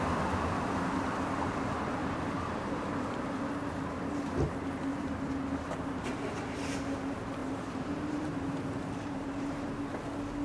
Fullmoon Nachtspaziergang Part V
Fullmoon on Istanbul, walking into Büyükdere Caddesi crossroads in Şişli.
23 October 2010, 22:26